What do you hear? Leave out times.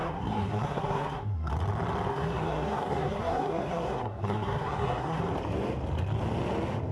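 Dodge Ram pickup's V8 running through open exhaust stacks, revving up and down again and again as the truck is driven, heard from inside the cab.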